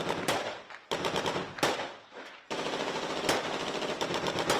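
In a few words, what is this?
assault rifle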